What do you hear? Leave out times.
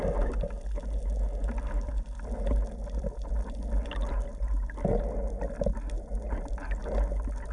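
Muffled underwater water noise, with a steady low rumble and scattered sharp clicks and knocks, heard through an action camera's waterproof housing.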